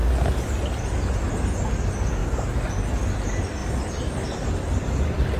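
River water rushing steadily with a low rumble, faint high bird chirps through the middle, and one short sharp click near the end.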